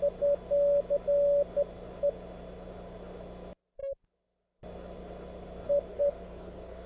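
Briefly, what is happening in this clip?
Morse code (CW) keyed on an Elecraft K3 transceiver: a single steady-pitched tone sounding in dots and dashes over receiver hiss and a low hum.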